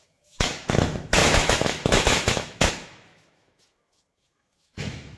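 Firecracker going off on the ground: a rapid crackling run of loud bangs for about two seconds, starting about half a second in and fading out, then one more loud bang about four and a half seconds in.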